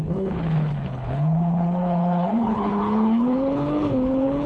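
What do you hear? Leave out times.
Swapped-in Toyota 1JZ VVTi 2.5-litre inline-six in a Nissan 240SX S13, heard from inside the cabin while drifting.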